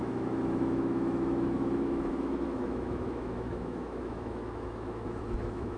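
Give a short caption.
2008 BMW R1200RT's air/oil-cooled boxer twin engine under way, pulling up through the gears.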